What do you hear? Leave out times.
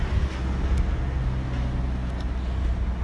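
Western Star 4800 truck's diesel engine idling steadily.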